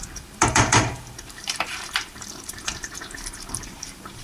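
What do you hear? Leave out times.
Spoon scooping blended spinach purée out of a plastic bowl into the risotto pot: wet plops and scrapes.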